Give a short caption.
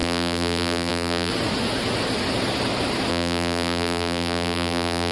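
Heavy typhoon rain pouring down in a steady, unbroken hiss.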